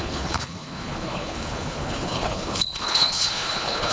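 A basketball bounced once on a hard gym court about half a second in, over a steady indoor-gym background. A short high squeak comes near three seconds in.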